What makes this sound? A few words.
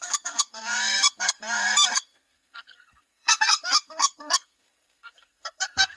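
geese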